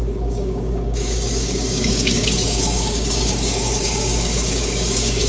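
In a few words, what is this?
water tap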